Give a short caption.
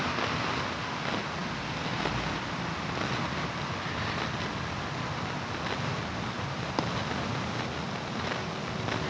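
Distant airplane engine drone.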